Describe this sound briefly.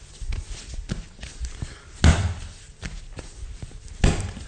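Hands kneading a firm rye bread dough on a floured countertop: irregular thumps and slaps.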